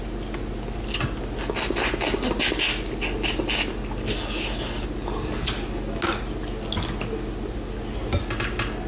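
Close-miked eating of snow crab legs: a run of crackles and clicks as the shells are snapped and picked apart by hand, with wet sucking and chewing as the meat goes into the mouth, then two sharp cracks a little past the middle.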